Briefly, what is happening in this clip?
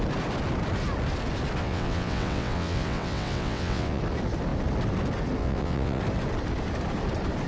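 Loud, steady wind rushing over the microphone, with a vehicle's running noise mixed in underneath.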